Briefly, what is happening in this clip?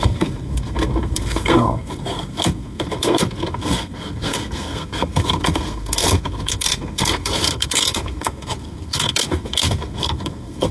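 Plastic dashboard trim and hand tools being worked around a Ford Focus's center console. Irregular clicks, taps, scrapes and metallic clinks.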